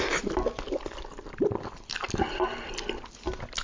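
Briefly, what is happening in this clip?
A person chewing and biting braised pork knuckle: a steady run of irregular short chewing and biting sounds with small gaps between them.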